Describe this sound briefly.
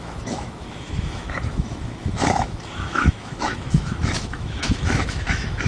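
A Staffordshire bull terrier digging in sand: irregular scratching and scuffing as its front paws scrape and throw sand, in uneven spurts.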